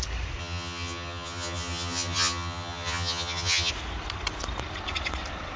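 Street ambience: a steady low rumble of road traffic, with scattered light clicks and one sharper click about three and a half seconds in.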